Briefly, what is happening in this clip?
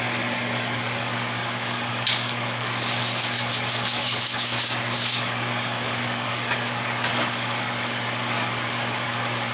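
Kitchen sounds at an electric stove.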